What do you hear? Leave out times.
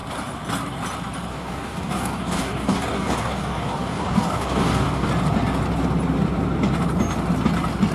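Class 52 Western diesel-hydraulic locomotive D1015 'Western Champion', its twin Maybach diesel engines running under load as it hauls a train of coaches past.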